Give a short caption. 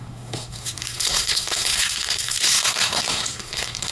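Foil wrapper of a Panini NBA Hoops trading-card pack crinkling and tearing as it is pulled open by hand.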